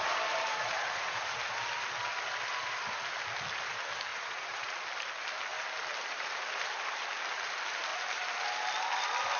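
Large studio audience applauding steadily, easing off slightly in the middle and swelling again near the end.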